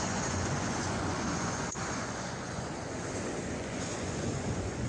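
Steady wash of sea surf on the beach, with wind on the microphone. A single sharp click about two seconds in.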